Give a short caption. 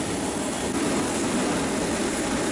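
Jet aircraft engine noise on an airport apron.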